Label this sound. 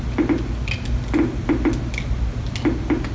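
Geiger counter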